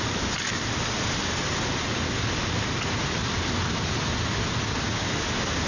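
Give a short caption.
A stream rushing, a loud, steady wash of running water.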